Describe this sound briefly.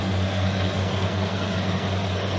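Kubota rice combine harvesters running while harvesting: a steady diesel drone with the whir of the cutting and threshing gear, slowly fading as the machines move away.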